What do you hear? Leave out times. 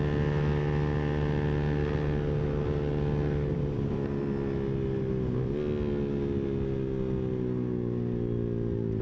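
Motorcycle exhaust through an aftermarket Pro Liner muffler while riding at a steady cruise.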